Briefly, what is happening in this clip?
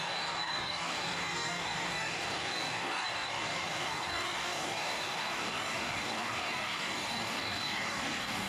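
Jet airliner engines running.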